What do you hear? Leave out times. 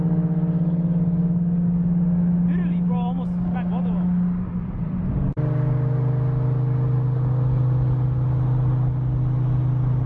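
Nissan 350Z's V6 heard from inside the cabin at highway cruise, a loud steady exhaust drone.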